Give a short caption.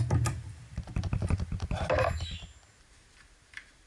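Metal clicks and knocks as a Forstner bit is handled and fitted into a drill press chuck.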